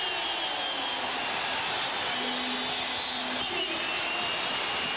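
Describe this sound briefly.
Loud, steady arena crowd noise during a college basketball game, with basketballs bouncing on the hardwood and short high sneaker squeaks from players running the floor.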